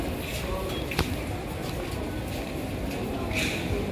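Ambience of a busy metro station concourse: indistinct voices of passersby over a steady background noise, with a single sharp click about a second in.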